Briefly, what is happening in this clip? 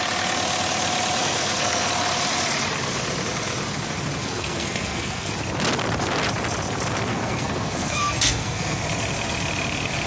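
Belarus MTZ-80 tractor's four-cylinder diesel engine running steadily under load while driving a DRK 165 flail mulcher through dry corn stalks.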